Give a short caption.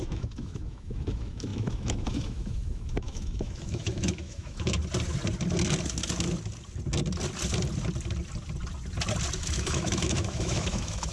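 Bass boat running across the lake under its Mercury outboard: a steady low engine rumble under a loud, uneven rush of hull and water noise.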